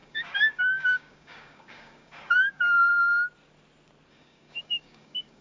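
Whistling in two phrases, each a short rising note followed by a steady held note; the second phrase, about two and a half seconds in, holds its note for most of a second. A few faint short chirps follow near the end.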